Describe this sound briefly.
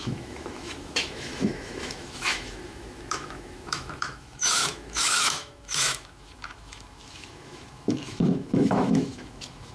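Metal engine parts and hand tools clinking and knocking while a Subaru EJ25D engine on a stand is taken apart at its timing covers.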